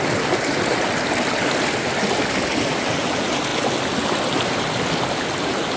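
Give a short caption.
Shallow mountain stream flowing steadily over stones, a close, even rushing babble of water.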